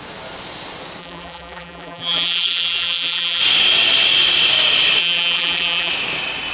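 A long hissing breath out, starting suddenly about two seconds in and tapering off over about four seconds, as both hands press down into an oiled abdomen during a massage.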